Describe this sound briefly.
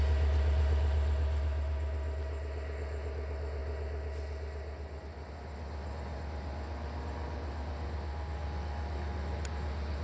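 Diesel engine of an ADH11 diesel-hydraulic railcar running as it shunts.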